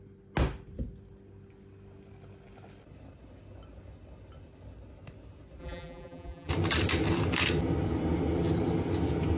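Kitchen cookware clatter: two sharp knocks about half a second in, then a quiet stretch. About six and a half seconds in, a steady low hum sets in, with a few light clinks.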